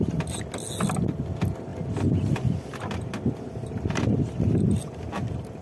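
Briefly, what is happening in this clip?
Fishing reel being cranked hard to reel in a hooked fish, its gears clicking and rattling in uneven bursts.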